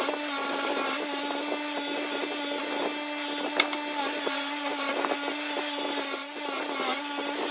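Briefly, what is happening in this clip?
Record Power bench grinder running with a steady hum while a cast metal piece is worked against its spinning wheel, adding a scratchy brushing noise.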